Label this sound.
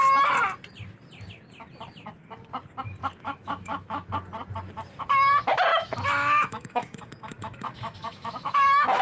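chicken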